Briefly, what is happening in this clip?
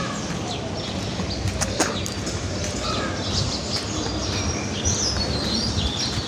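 Small birds chirping and twittering irregularly over steady street background noise.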